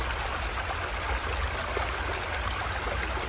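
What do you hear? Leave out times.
Shallow river flowing steadily over a pebble bed, an even rushing of water with a steady low rumble underneath.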